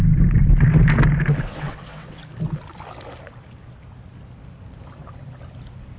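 Wire crab pot rattling and knocking as it is handled over a plastic bucket, with a heavy low rumble of wind on the microphone. About one and a half seconds in this stops, leaving soft water noise and faint ticks from a kayak paddle.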